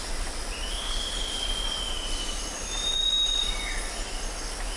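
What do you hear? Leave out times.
Amazon rainforest birds calling over a steady high insect buzz and a low hum.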